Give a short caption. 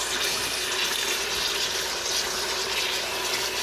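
Soy-sauce-coated pork steaks sizzling in hot sesame oil in an Instant Pot's stainless steel inner pot on sauté.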